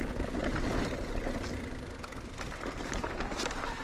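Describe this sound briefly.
Electric mountain bike (Trek Rail with Bontrager XR4 tyres) being ridden on a trail: steady rolling noise of the tyres over the dirt and stones, with frequent clicks and rattles from the bike.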